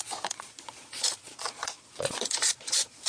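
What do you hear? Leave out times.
Transmission oil pan bolts being run in with a ratchet and socket.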